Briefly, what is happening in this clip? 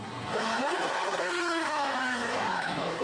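Motorcycle engine under way with a steady rush of riding noise.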